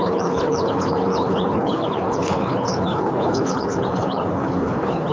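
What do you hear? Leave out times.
Many small songbirds chirping in quick, high, scattered notes over a steady low background rumble.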